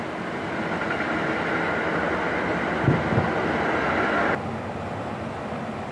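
Distant aerial fireworks shells bursting as two short, low booms about halfway through, over a steady rushing background noise that drops off suddenly a little later.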